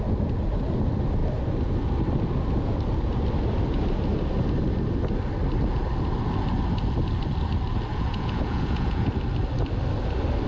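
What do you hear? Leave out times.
Wind buffeting the microphone of a road bike rider on a fast downhill descent, a steady deep rush that doesn't let up.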